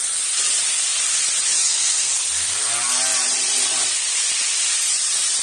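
Chopped banana stem and prawns sizzling in hot oil in a steel wok as they are stirred, a steady loud hiss. About two seconds in, a cow moos once, a call lasting about a second and a half; the cow is calling from hunger.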